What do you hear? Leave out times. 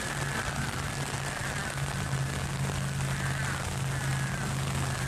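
Steady rain falling on floodwater and wet ground, an even hiss that does not let up. A steady low hum runs underneath.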